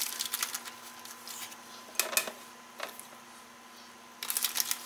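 Fingers scraping and stirring a damp seasoning rub around a ceramic bowl: four short bursts of quick, scratchy clicks, the first right at the start and the last near the end.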